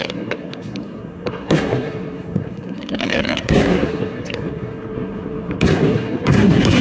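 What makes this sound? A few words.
fireworks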